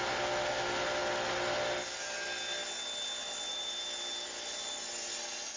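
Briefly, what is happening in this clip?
Table saw running while wooden roof slats are crosscut to length on a crosscut sled.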